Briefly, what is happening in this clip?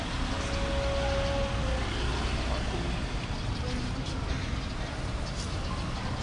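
Steady low rumble of street traffic.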